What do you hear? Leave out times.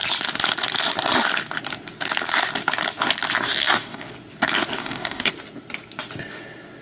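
A trading-card pack wrapper is torn open and crinkled, with packaging handled alongside.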